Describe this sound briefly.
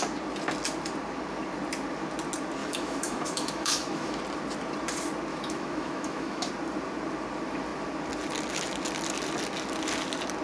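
Cooked blue crabs being picked apart by hand: small cracks and clicks of breaking shell and wet squishing of crab meat.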